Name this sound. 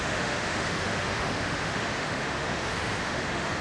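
ocean waves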